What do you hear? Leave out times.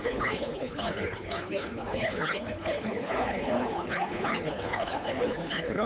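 Many people talking at once, overlapping chatter of several voices.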